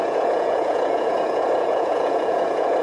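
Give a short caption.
Remote-control 12-wheel dump truck running, a steady drone that holds at one pitch.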